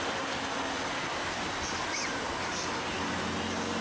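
Twin turboprop engines of an OV-10B Bronco flying overhead, a steady rushing drone, with a low even hum coming up near the end.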